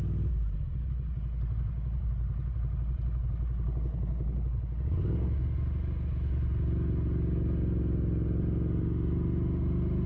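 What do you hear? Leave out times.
Ducati Scrambler Desert Sled's 803 cc air-cooled L-twin engine running while riding.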